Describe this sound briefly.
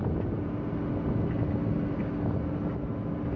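Diesel engines of a JCB 3DX backhoe loader and a Mahindra tractor running steadily as the backhoe digs soil and loads the trolley.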